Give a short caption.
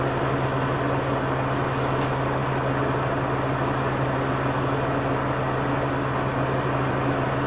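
Car engine idling with a steady hum while the car waits in traffic.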